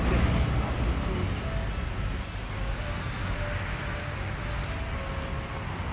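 Outdoor street ambience: a loud, steady rumble of road traffic noise with faint voices in the background.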